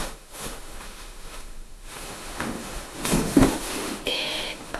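Checked fabric trousers rustling and swishing in uneven strokes as they are handled, unfolded and held up close to a microphone.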